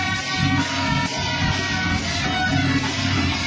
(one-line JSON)
{"title": "Xianse Temple, Sanchong District - Traditional temple festivals", "date": "2008-06-14 15:40:00", "description": "Traditional temple festivals, Sony ECM-MS907, Sony Hi-MD MZ-RH1", "latitude": "25.05", "longitude": "121.48", "altitude": "6", "timezone": "Asia/Taipei"}